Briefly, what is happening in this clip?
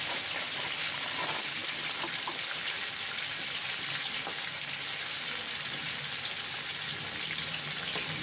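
Marinated chicken piece frying in hot oil in a wok: a steady sizzle.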